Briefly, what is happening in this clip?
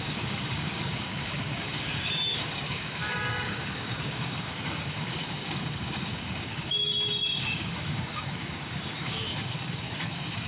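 Motorcycles, scooters and cars running along a flooded street make a steady traffic rumble. Several short vehicle-horn toots cut through it.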